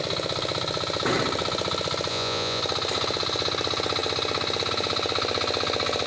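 Hand tractor's single-cylinder engine running steadily with a fast, even beat while it harrows a flooded rice paddy into mud.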